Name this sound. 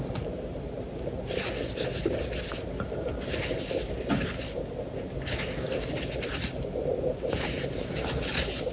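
crochet hook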